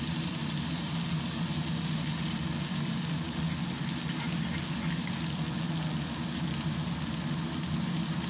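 Fish shallow-frying in hot oil in a pan, a steady sizzle, over a steady low hum, with a couple of faint clicks of a steel spatula against the pan.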